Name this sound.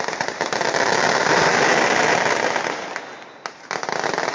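firecrackers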